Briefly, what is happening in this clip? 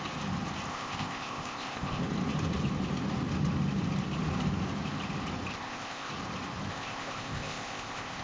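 Heavy downpour in a thunderstorm: a steady hiss of rain.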